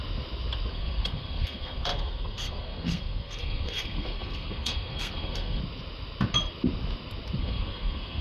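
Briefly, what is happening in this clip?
Scattered light clicks and knocks of hands working plastic hoses, clips and connectors in an engine bay, over a steady faint hiss.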